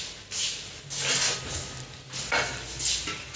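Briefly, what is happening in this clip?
Stainless steel plates and utensils being handled, with irregular clinks, clatters and sharp knocks.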